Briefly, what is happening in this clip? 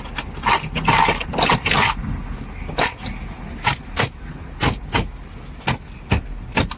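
Plastic centre-console trim panel being handled and pressed back into place: a short spell of plastic scraping and rattling.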